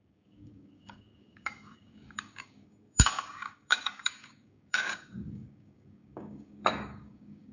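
A plastic spoon clinking and knocking against glass and ceramic dishes as mayonnaise is spooned into a bowl of cream. The knocks are sharp and irregular, about ten of them, with the loudest about two and a half seconds in.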